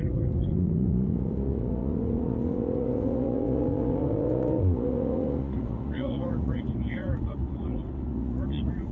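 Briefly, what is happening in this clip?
BMW X4 M40i's turbocharged 3.0-litre inline-six heard from inside the cabin under hard driving in manual mode.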